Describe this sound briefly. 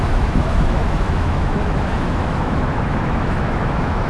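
Steady rush of wind on the camera microphone and rumble of motor traffic while riding a fixed-gear bicycle through city streets.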